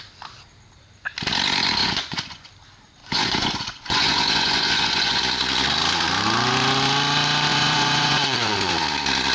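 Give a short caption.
Mitsubishi TLE27 two-stroke brush-cutter engine being pull-started.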